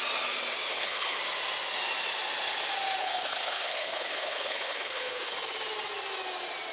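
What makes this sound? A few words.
mitre saw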